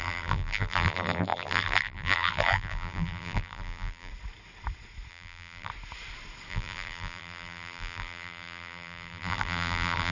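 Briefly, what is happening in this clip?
Wind buffeting an action camera's microphone over water rushing and splashing against a windsurf board sailing at speed, rising and falling in rough surges.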